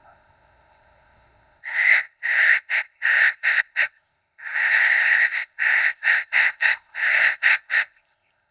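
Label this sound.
junglefowl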